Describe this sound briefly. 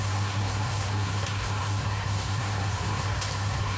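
Vegetable fried rice being stir-fried in a nonstick wok with a silicone spatula: scattered light taps and scrapes of the spatula against the pan.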